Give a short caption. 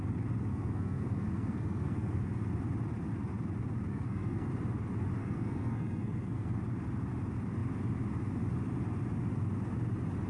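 A tractor's engine running steadily as it pulls a propane flame weeder, with a steady rush from the weeder's long row of burning propane burners.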